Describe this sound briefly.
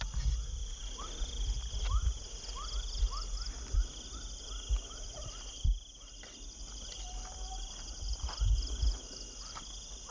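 Night insects, such as crickets, trilling steadily in several high-pitched layers, some in even pulsing chirps. Low thumps and rustling from handling close by come through now and then.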